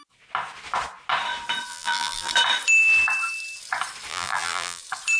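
A quick run of metal kitchen utensils clinking and knocking against pots and dishes, some strikes ringing briefly. A high steady ring sounds twice, about two and a half seconds in and again near the end.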